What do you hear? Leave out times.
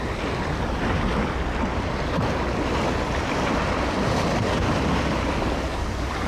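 Sea waves washing, with wind buffeting the microphone.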